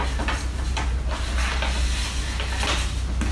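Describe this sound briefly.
Paper rustling as a folded toy leaflet is opened and handled, with scattered light clicks of small plastic toy parts, over a steady low hum.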